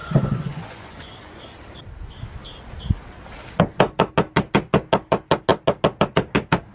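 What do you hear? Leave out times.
Wooden pine block being handled and fitted together: a few dull thumps.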